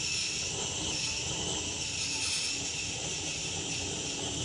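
Handheld propane torch burning with a steady hissing roar, its flame played into a tin can to melt bismuth chips.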